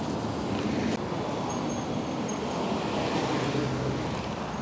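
Street traffic: a steady rush of passing cars, fading a little near the end.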